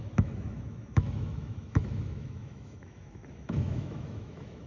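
Sharp thumps repeating about every three-quarters of a second, three of them in the first two seconds, then a steady low background noise.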